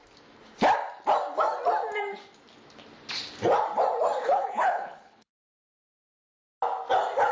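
Short barks and yelps like a dog's, in quick bunches. They cut to dead silence for over a second about five seconds in, then start again.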